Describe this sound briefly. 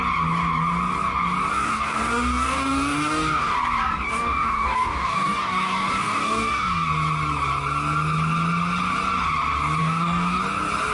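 BMW E36 drifting.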